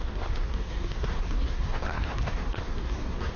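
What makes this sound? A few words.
stream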